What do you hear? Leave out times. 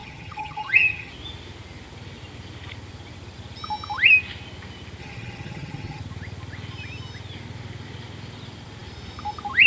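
Wild birds calling.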